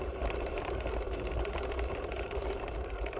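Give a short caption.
Mountain bike riding along a dry dirt trail: steady rumble of wind and tyre noise on the bike's action-camera microphone, with a constant low hum and no break.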